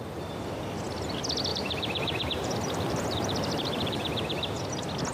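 A small songbird singing rapid trills, three phrases in all, each a quick run of high notes that drops in pitch partway through. Under it, a faint steady outdoor hiss fades in at the start.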